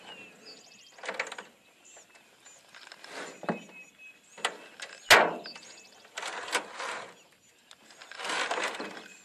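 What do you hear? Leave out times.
Irregular bursts of rustling and handling noise from clothing and gear rubbing against the camera as the angler works his rod and reel.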